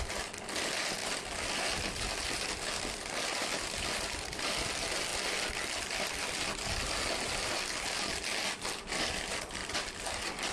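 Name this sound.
candy wrapper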